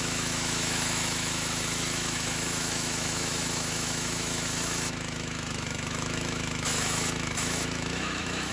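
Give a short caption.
Small 190cc gas engine running steadily, driving a 3000 PSI triplex pressure-washer pump on its first run, which works well.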